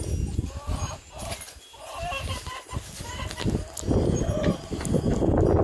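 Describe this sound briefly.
Wind buffeting the microphone outdoors, an uneven low rumble that rises and falls, with a few faint short calls in the background.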